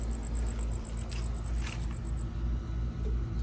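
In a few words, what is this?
cricket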